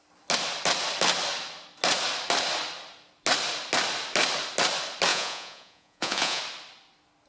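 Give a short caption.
Hammer striking a round steel plate to drive a new axle oil seal into a tractor rear axle bearing housing.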